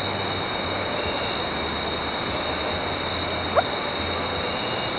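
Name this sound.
insects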